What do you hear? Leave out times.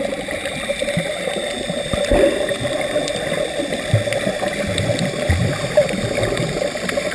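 Muffled underwater noise from a camera held under the sea: a steady low wash of moving water against the camera.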